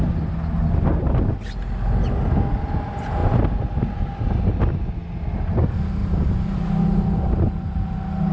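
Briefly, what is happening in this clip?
Fishing boat's engine running steadily with a low drone, with sharp knocks now and then.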